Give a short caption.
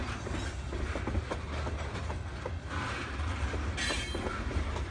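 Freight train of covered hoppers and boxcars rolling past at close range: a steady low rumble of steel wheels on rail with scattered clicks over the joints.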